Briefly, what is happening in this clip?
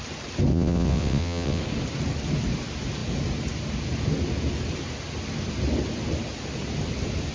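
Thunder over steady rain.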